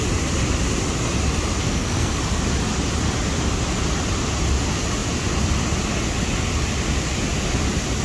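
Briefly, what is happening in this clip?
A waterfall close by, a steady full rush of falling water.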